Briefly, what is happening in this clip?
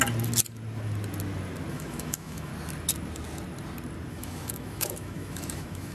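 Steel bungee-cord hooks and pliers clinking and clicking against each other and the nails.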